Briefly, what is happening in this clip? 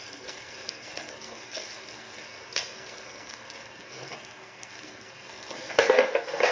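Ceramic bio-ring filter media tipped from a plastic bag into a plastic aquarium filter compartment and shifted by hand, clattering in bursts with the bag crinkling.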